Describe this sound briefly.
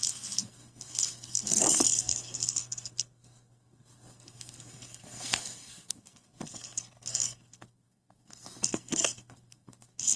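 Close-up handling noise from a baby grabbing and rubbing the camera: irregular rustling, scraping and knocking with sharper clicks, loudest in patches.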